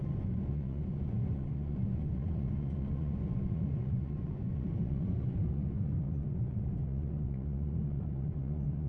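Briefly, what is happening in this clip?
Boeing 777-300 jet engines at take-off thrust heard from inside the cabin during the take-off roll.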